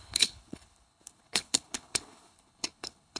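Light, sharp clicks and taps at irregular intervals: a single one early, then a quick run of four, then another run of four near the end.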